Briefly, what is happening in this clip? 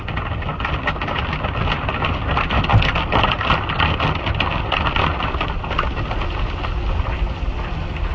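Automatic car wash heard from inside the car: rotating cloth brushes scrubbing and slapping over the windshield and body while water sprays the glass, over a steady low rumble.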